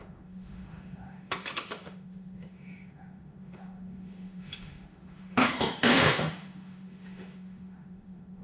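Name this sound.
hand tools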